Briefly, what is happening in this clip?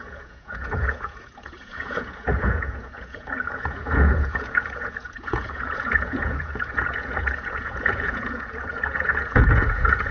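Water swishing and splashing along the hull of a kayak moving under paddle, heard from a camera mounted on its bow, with irregular low thumps.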